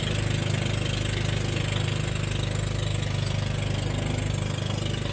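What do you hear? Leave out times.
Small boat's engine running steadily.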